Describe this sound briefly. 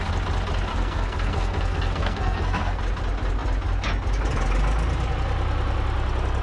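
Diesel tractor engine idling with an even pulsing.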